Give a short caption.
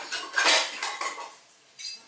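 Kitchen utensils and dishes clattering and clinking on the counter as they are picked up and handled, with irregular scraping and sharp clicks.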